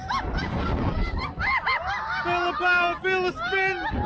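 Riders whooping and shrieking on a swinging fairground ride, with wind rumbling on the microphone as the ride swings. Near the end, a run of four short, steady-pitched hoots.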